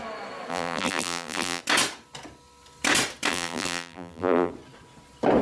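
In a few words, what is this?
nail gun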